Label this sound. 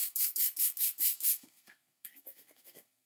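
spray bottle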